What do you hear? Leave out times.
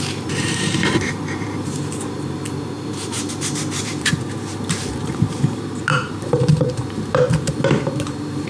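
Soft scraping and scattered sharp clinks of mango pieces and utensils on a ceramic plate as a mango is cut and diced.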